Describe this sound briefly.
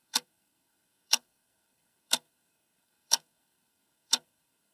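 Clock ticking.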